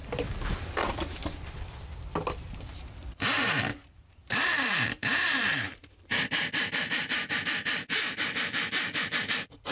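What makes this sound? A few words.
hammer drill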